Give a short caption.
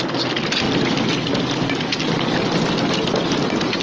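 Eggs sizzling and crackling as they deep-fry in a large wok of hot oil.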